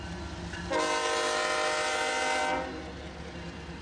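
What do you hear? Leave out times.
Norfolk Southern diesel locomotive's air horn sounding the grade-crossing signal.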